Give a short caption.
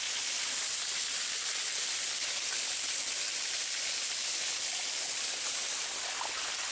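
Small waterfall: thin streams of water falling over stepped rock ledges and splashing into a shallow pool, a steady rush of water.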